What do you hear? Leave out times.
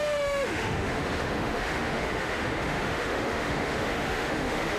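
Onboard audio from a twin-propeller RC plane.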